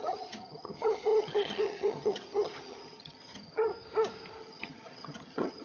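A dog whimpering: a run of short high whines, about four a second, then two more a little later and more near the end, with a faint clink of cutlery on a plate.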